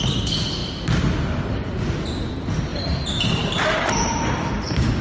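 Basketball being dribbled on a hardwood gym floor, with the thud of the ball and short, high squeaks of sneakers on the court in a large, echoing sports hall.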